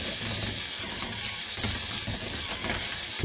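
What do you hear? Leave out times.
K'nex ball machine running.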